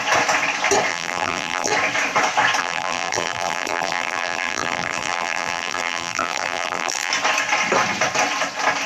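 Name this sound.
frying pan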